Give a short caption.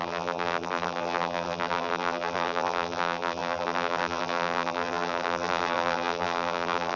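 Storm surf churning over rocks: a steady, even rush of white water.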